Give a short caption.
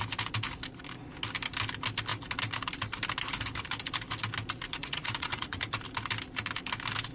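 Fast, continuous typing on a computer keyboard: dense rapid key clicks with a few brief pauses.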